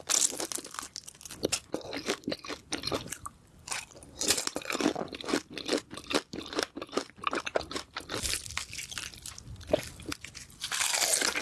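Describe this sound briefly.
Close-miked ASMR eating of crispy fried rolls: loud crackling crunches of the crisp skin and chewing.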